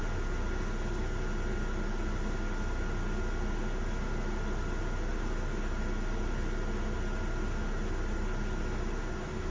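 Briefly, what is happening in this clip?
A bus engine, heard from inside the upper deck, runs at idle with a steady cabin hum.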